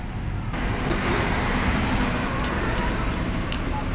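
A few faint metallic clicks of a screwdriver and small parts on the aluminium housing of an LPG gas-kit reducer, over a steady low background hum.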